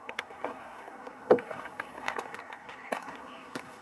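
A few footsteps and light knocks on tarmac at an uneven pace, over faint steady outdoor background noise.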